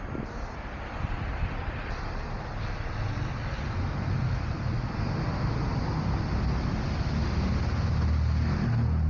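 Street traffic noise with a low engine rumble that grows steadily louder as a vehicle draws near.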